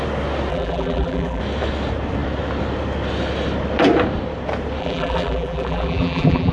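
Truck engine idling with a steady low rumble, a loud sharp knock about halfway through, and a quick run of knocks and thuds near the end.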